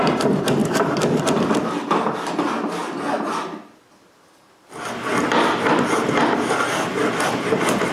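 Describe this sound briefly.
Veritas router plane shaving the bottom of a groove in a hardwood rail, in many quick short scraping strokes, to level a groove floor that tore out in places.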